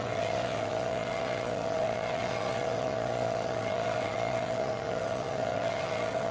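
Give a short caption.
Gas backpack leaf blower running steadily at full throttle.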